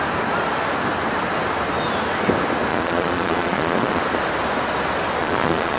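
Steady outdoor noise of wind and distant city traffic, an even hiss with no voices.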